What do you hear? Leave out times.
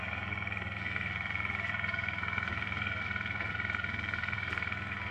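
Ship's machinery running steadily: a constant low drone with several steady higher tones over it, unchanging throughout.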